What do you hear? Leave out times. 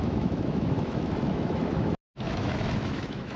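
Tyre roar on a gravel road and wind buffeting the microphone of a camera mounted on the side of a moving Nissan Patrol near the front wheel.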